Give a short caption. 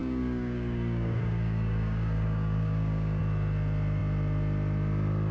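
1999 Suzuki SV650S 90-degree V-twin with an Akrapovic full exhaust, revving hard through a series of bends, its engine note climbing and falling several times as the throttle opens and closes, over wind rush at the rider's helmet.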